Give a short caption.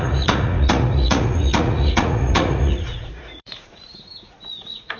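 Baby chicks peeping continuously in high, short calls.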